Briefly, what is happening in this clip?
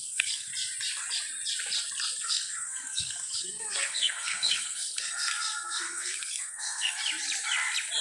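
Small birds chirping faintly, many quick repeated chirps, over a steady high-pitched tone.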